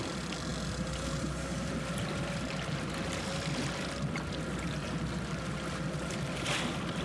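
A fishing boat's engine running steadily, a low rumble with a constant hum, under the wash of water along the hull; a brief rush of noise near the end.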